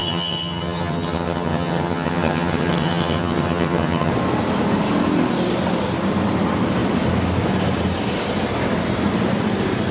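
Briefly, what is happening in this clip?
Steady road traffic noise with a few short horn toots.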